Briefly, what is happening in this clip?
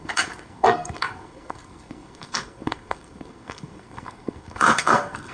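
Close-miked eating sounds: swallows of water, soup slurped from the bowl, chewing with crunchy bites, and sharp clicks of metal chopsticks against steel and ceramic bowls, coming in irregular bursts.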